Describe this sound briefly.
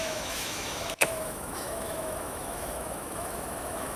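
Outdoor ambience among trees: a steady high insect drone.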